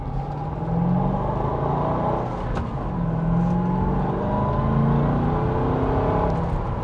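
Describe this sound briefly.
The stock 4.6-litre V8 of a 2006 Ford Mustang GT, heard from inside the cabin while driving. Its engine note climbs in pitch and levels off a few times as the car pulls away and cruises.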